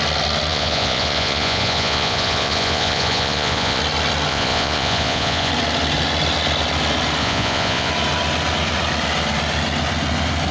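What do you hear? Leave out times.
Diesel engines of Belarus tractors running hard under heavy load, hauling a log-laden trailer through sand.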